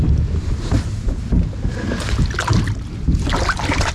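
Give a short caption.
Water splashing as hands work at the surface beside a kayak, with irregular knocks and bumps against the hull and a low wind rumble on the microphone.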